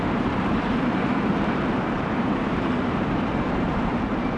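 Volcanic fumarole vent with high-pressure, sulfur-rich gas rushing out of the ground: a steady, deafening noise without a break.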